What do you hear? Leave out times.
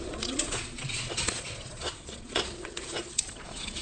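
Fresh herb leaves being plucked and torn from their stems by hand: soft rustling and crinkling with scattered small snaps.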